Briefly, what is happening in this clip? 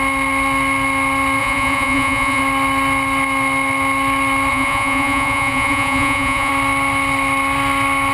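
Motor and propeller of a MiniXE RC flying wing running at steady cruising throttle in flight, heard from the camera on the airframe: a loud, even whine holding one pitch, over low wind rush.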